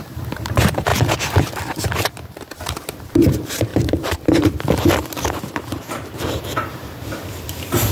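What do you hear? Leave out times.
Irregular knocks, thunks and scraping from hands and tools working at the bottom of a front door while a door sweep is fitted, coming in clusters with short pauses between them.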